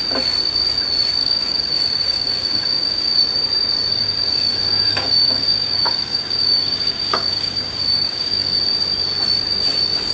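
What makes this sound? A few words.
insects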